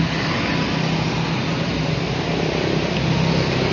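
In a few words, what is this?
vehicle engine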